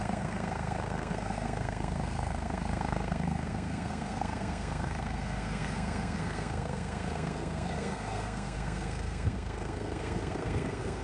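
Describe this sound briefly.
Airbus H145M military helicopter running on the ground with its twin turboshaft engines whining and main rotor turning, spooling up to flight power.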